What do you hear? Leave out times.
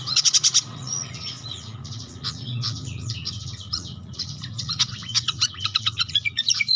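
Malaysian pied fantail singing a fast, busy run of chirps and short whistled notes, with a couple of lulls, over a low steady hum.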